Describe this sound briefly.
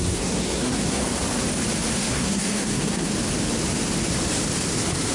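Steady rushing noise of wind on the phone's microphone.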